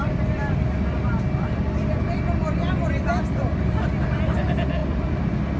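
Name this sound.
boat engine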